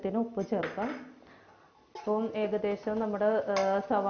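A woman speaking, with a short pause about a second in, over a faint sizzle of onions frying in ghee in a pressure cooker.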